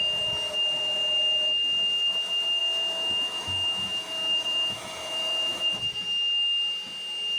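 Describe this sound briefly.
A fire truck's cab warning buzzer sounding one continuous high-pitched tone.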